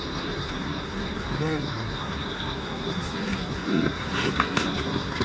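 Night insects trilling steadily in a high, fast-pulsing chorus, with faint chatter of people and a few soft clicks about four to five seconds in.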